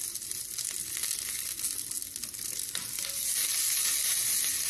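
Green beans sizzling and crackling in butter in a hot skillet, the sizzle growing louder about three and a half seconds in.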